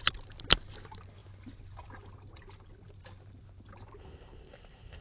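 Water trickling and pouring on a small fishing boat, over a steady low hum. A few sharp knocks come in the first second, the loudest about three quarters of a second in.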